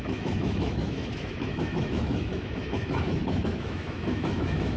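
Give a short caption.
Freight train's covered hopper wagons rolling past at speed.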